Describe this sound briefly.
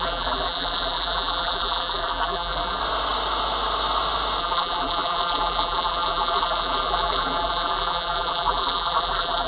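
Hot air rework gun blowing a steady, constant hiss of air onto a phone logic board, heating the board.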